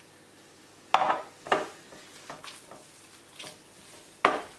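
Glass mixing bowl knocking and clinking as gloved hands knead a stiff bulgur and semolina dough in it: a few sharp knocks, the loudest about a second in and again near the end, with lighter taps between.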